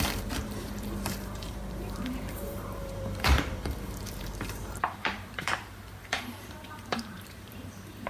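Kimchi being cut with a kitchen knife on a plastic cutting board. There is one sharp knock about three and a half seconds in, then a scatter of faint clicks and taps.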